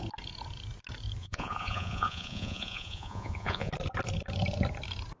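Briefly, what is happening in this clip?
Underwater sound of a soda-can chatterbait being retrieved.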